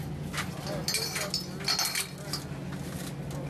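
Metal chain links of a chain hoist clinking, in two short clusters about a second and a half and one and a half seconds in, over a steady low hum.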